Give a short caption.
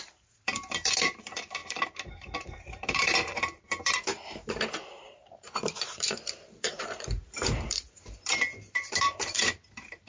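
Pens, markers and scissors clattering against each other and on a wooden desk as they are gathered up and dropped back into a pen pot, in irregular clicks and clacks.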